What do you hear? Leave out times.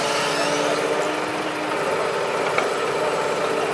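Doosan DX225LCA excavator's diesel engine running steadily under hydraulic load, its pitch shifting as the arm works.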